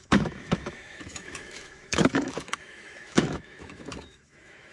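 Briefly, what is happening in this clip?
Gear being handled and moved about: about five separate knocks and clatters with rustling between them.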